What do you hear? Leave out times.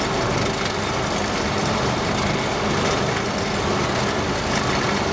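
Continuous biomass carbonization furnace running: loud, steady machinery noise with a constant hum, unchanging throughout.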